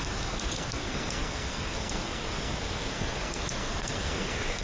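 A few faint, sharp computer mouse clicks, clustered in the first second and a half and again later, over a low steady background hiss.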